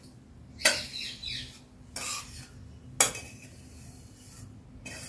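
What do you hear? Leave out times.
A metal spoon scraping and knocking against a small metal pan as roasted semolina is scraped out into a bowl.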